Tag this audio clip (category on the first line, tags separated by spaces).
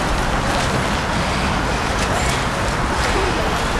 Soundscapes > Urban
Jardins People Quiet Montbau Nature